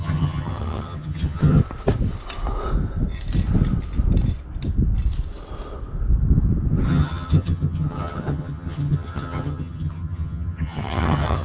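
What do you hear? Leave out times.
Climbing gear clinking and rope rustling as a lead climber moves up sandstone and clips the rope into a quickdraw, with scattered sharp clicks of carabiners and hardware. Low rumbling surges of wind on the microphone come and go throughout.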